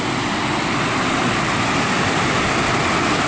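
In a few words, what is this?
river weir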